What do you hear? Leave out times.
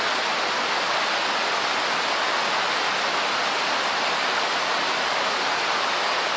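Steady rush of water splashing down a small stone cascade.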